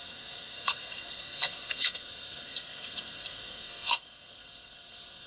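Computer keyboard keystrokes as a command is typed: a sparse run of single sharp key clicks, the last and loudest about four seconds in, then only faint hiss.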